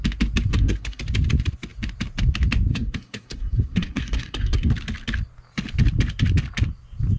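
Crumpled paper dabbed rapidly against a spray-painted poster board, making quick taps about seven or eight a second. It is stippling leaf texture into wet paint, and the tapping stops near the end.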